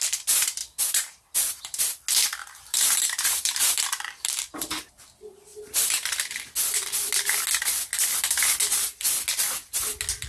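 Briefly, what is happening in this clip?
Aerosol spray paint can hissing in short spurts and a few longer sprays as coats of red paint go onto plastic parts.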